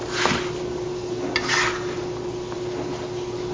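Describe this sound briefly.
Kitchen clatter: scattered knocks and clinks of utensils and cookware, unevenly spaced.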